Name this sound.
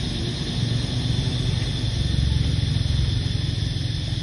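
rumble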